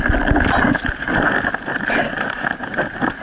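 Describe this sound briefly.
Rumbling, rubbing handling noise from a camera strapped to a Springer Spaniel puppy as she moves about and runs through snow.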